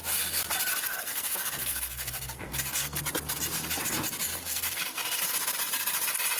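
Small brass wire brush scrubbing rotted walnut wood in rapid back-and-forth scratching strokes, scouring out the soft rot so the grain pattern stands out.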